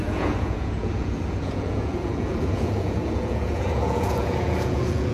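Steady low rumble of a running motor vehicle, growing slightly louder, with a few faint clicks near the end.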